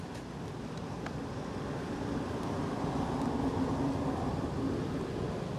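Low rumble of a passing motor vehicle, growing louder to a peak about four seconds in and easing off near the end.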